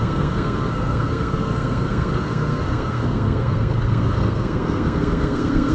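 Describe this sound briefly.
Yamaha Vixion single-cylinder four-stroke motorcycle engine running under way.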